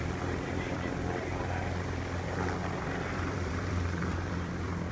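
Helicopter running close by: a steady low drone under a dense rushing noise.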